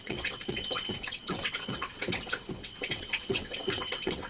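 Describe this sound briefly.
Water trickling from a shower hose into a plastic basin of water, with many small irregular drips and splashes.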